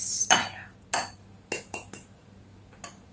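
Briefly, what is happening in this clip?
Glass jar knocking and clinking against a steel mesh strainer as ground spice powder is tipped and tapped out of it: a cluster of short sharp clicks.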